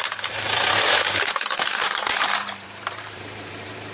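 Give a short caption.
Car engine idling while its tyre rolls over plastic toys, with about four bursts of sharp cracking and crunching plastic. The engine hum changes abruptly several times between short cut-together clips.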